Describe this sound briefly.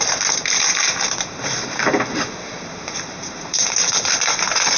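Trading cards and a foil pack wrapper being handled: four short bursts of crinkling and clicking, with quiet gaps between.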